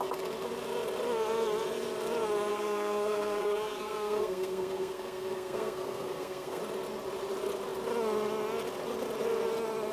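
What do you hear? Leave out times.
Honeybees buzzing inside the hive, close to the microphone: a dense, steady hum, with the buzzes of single bees rising above it now and then.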